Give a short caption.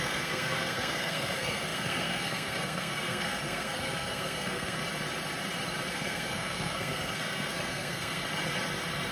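MAPP gas hand torch burning with a steady, unbroken hiss of flame, heating a seized brake-line fitting on a master cylinder to free it.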